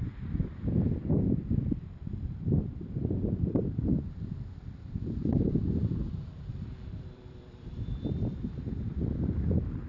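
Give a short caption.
Gusty wind buffeting the microphone in uneven surges. Behind it, a faint high whine comes and goes a few times: the distant electric RC plane's brushless motor and three-blade prop.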